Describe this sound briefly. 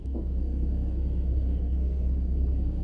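Fishing boat's engine running with a steady low drone.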